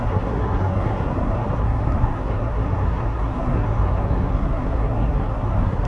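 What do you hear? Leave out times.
Semi-truck engine running steadily with tyre noise on a wet road, heard from inside the cab while the truck drives slowly. A few short knocks or thumps come along the way.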